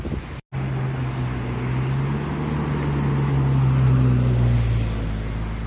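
Heavy diesel engine of a Scania fire truck running with a steady low drone, growing louder to about two thirds of the way through and then easing off, over wind and traffic noise. The sound drops out completely for a moment less than a second in.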